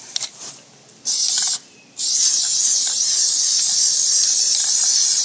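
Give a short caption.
Aerosol can of Plasti Dip spraying in about six bursts, each hiss starting and cutting off sharply.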